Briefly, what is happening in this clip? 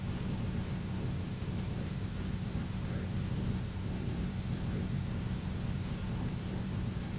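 Loud, steady electrical mains hum, a low buzz with a stack of overtones, under constant hiss and with no other sound: line noise on a blank, black stretch of the tape's playback.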